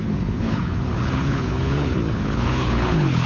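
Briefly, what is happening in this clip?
Racing ATV engines revving hard, the pitch rising and falling with throttle and gear changes, as quads ride along a muddy trail. Two separate loud passes.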